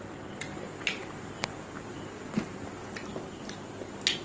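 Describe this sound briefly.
Close-up eating sounds: a person chewing mouthfuls of rice, with irregular sharp wet smacks and clicks from the mouth.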